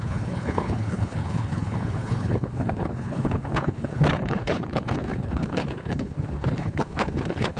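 Motorcycle engine running under acceleration, a steady low drone, with wind buffeting the handlebar-mounted camera's microphone in repeated short gusts.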